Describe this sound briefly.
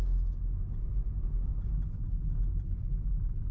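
Cabin noise of a BMW 2 Series Active Tourer with a 1.5-litre petrol engine driving.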